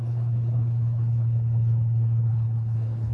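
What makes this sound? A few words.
engine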